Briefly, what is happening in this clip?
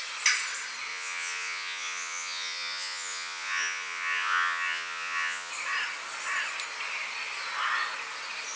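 Paniyaram fritters deep-frying in hot oil, a steady sizzle.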